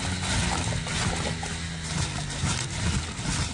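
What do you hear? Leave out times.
Open fire of dried corn cobs and logs burning, crackling with many sharp pops over a low steady roar.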